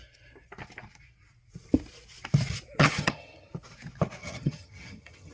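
Comic books being handled in a cardboard box: a string of rustles, light knocks and slides as one comic is set aside and the next is picked out, loudest about one and a half to three seconds in.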